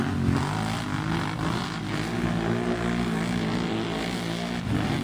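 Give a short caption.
Two quad ATV engines racing through a mud course, revving up and down repeatedly as the riders work the throttle, over a rushing noise from the churned mud.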